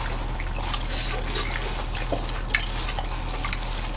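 Wet, close-up chewing and mouth sounds of people eating, with small scattered clicks, over a steady low hum.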